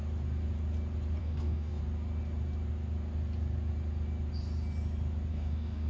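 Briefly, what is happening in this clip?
A steady low motor hum with a few fixed tones above it, like an engine running at an even speed, with a few faint clicks and a short falling call over it.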